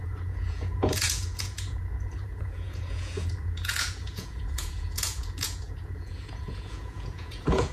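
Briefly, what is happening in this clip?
A few short, sharp clicks and small cracks at uneven intervals over a low steady hum.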